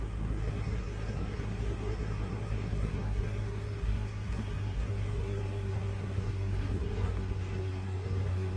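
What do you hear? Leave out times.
1952 Morris Minor's four-cylinder side-valve engine running under way, heard from inside the cabin with road noise, its sound building gradually louder through the stretch.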